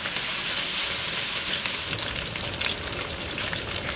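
Chicken pieces frying in oil with sliced shallots, lemongrass and chillies in a wok, giving a steady sizzle as they are stirred with a silicone spatula. Small crackles and clicks join in from about halfway through.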